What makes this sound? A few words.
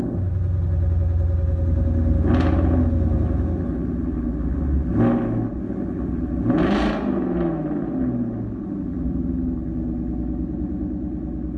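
car engine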